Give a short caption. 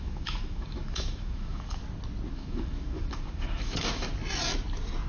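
Close-miked eating sounds: chewing and lip-smacking in short wet clicks.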